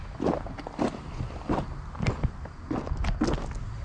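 Footsteps crunching on loose gravel at a steady walking pace, about six steps.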